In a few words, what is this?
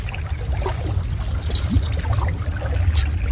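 waves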